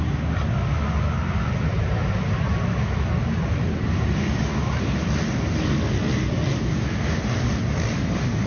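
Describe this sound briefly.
Engines of racing ATVs running hard on a dirt course, several quads at once, making a loud, steady, low drone.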